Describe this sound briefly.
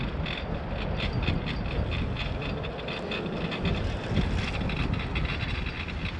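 Chairlift ride with wind buffeting the microphone and a steady rumble.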